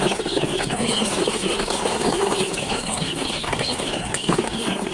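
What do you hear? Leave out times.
A large crowd of day-old broiler chicks peeping nonstop, many high, short cheeps overlapping into a steady chorus.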